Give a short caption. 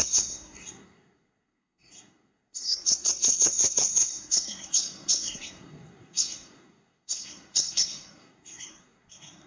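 Brown-throated sunbird (kolibri kelapa) singing: rapid strings of sharp, high chirps and ticks in bouts, broken by short pauses.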